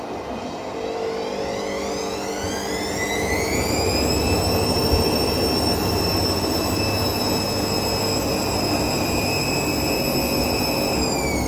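Hoover front-loading washing machine winding its drum up to spin: a motor whine that rises in pitch over the first few seconds, holds steady, then falls in pitch near the end as the drum slows.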